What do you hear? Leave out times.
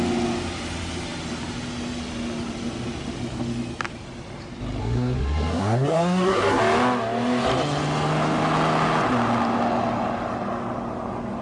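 Porsche 911 (991 Carrera S) flat-six running through a freshly installed SharkWerks race exhaust as the car drives off.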